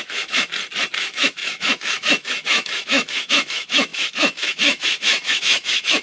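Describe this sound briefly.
Bow saw cutting through a dry log in quick, even back-and-forth strokes, each stroke a rasp of the teeth through the wood.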